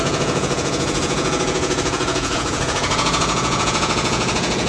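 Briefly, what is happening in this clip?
Demolition hammer pounding the concrete of a building being torn down: a fast, steady, continuous hammering.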